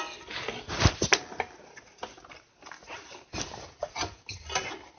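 Handling noise: irregular knocks, clicks and rustling as the camera is moved about, with one sharp knock about a second in.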